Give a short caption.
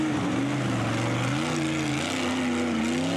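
Engine of a full-size Ford Bronco mud truck running hard at high revs as it ploughs through a deep mud pit.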